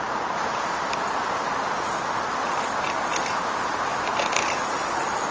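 A few faint scraping strokes of a Jääkäripuukko knife blade shaving curls down a split stick of wood, carving a feather stick; the strongest stroke comes about four seconds in, over steady background hiss.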